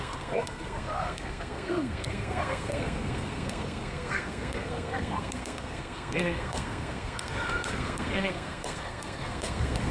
C. Prta del Mar, 2A, 29780 Nerja, Málaga, Espagne - Nerja - Espagne - Jeu de plage - Ambiance
Nerja - Espagne
Jeu de plage - Ambiance
ZOOM H6
Málaga, Andalucía, España, 11 August 2015